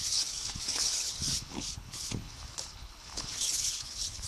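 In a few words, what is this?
fishing pole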